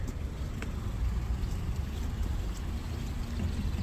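Low, steady outdoor traffic rumble from cars in the lane nearby.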